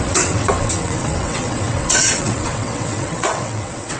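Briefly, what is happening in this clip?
Metal spaghetti tongs stirring and tossing spaghetti in a non-stick frying pan.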